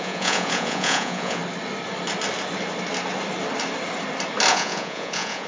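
Woodland Mills portable sawmill head rolling along its steel track, its wheels rumbling steadily with a scatter of clacks and knocks, the loudest about three-quarters of the way through.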